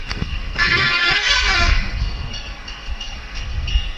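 A horn-like pitched blast lasting about a second, starting just under a second in, followed by faint thin high tones, over a steady low rumble.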